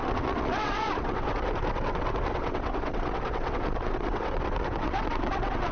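Rescue helicopter hovering overhead: a steady, rapid chop of rotor blades over engine noise.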